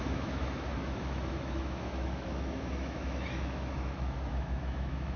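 Liugong 906F mini excavator's diesel engine running with a steady low rumble as the machine crawls down a tow truck's loading ramp on its tracks.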